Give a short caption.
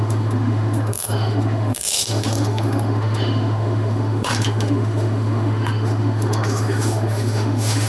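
Scattered clicks and crinkles of earbud packaging being handled and worked open.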